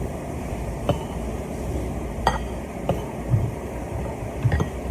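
Metal spoon and fork clinking against a ceramic plate while eating: a few light separate clinks, the loudest about halfway through with a short ring.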